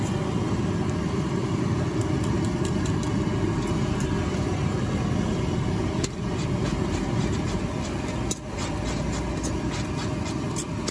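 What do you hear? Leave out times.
Steady low roar of a gas stove burner under a large aluminium kadai as Maggi noodles simmer.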